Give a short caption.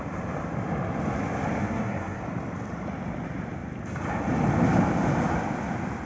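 Small sea waves breaking and washing up a sandy beach.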